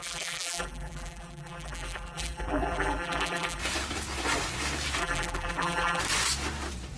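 Fabric armor pad and plate carrier handled and fitted: cloth rustling and rubbing, with a louder rasp about half a second in and fainter scrapes after it, over a low steady hum.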